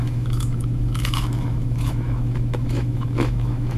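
A person biting into and chewing a crispy McDonald's spicy chicken nugget, heard close up as many small, irregular crunches.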